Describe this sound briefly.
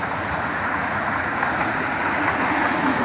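Railroad train passing over a bridge.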